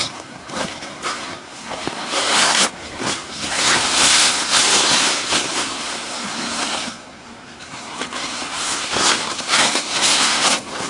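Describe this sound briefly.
Plastic and nylon rustling and crinkling in irregular bursts as a sleeping bag, pillow and their stuff sacks are handled and unpacked.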